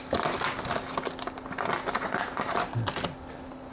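Clear plastic bag crinkling and rustling in the hands as it is opened and a small circuit board is pulled out. The crackling is irregular and dies away a little after three seconds in.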